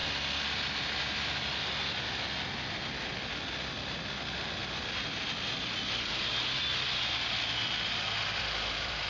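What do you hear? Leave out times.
BMW R1250 GS Adventure's boxer-twin engine running under way, with a steady rush of wind and road noise over the bike-mounted microphone.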